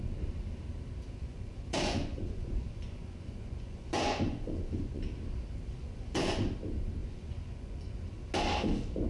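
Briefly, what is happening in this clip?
Rattan sword striking a padded pell.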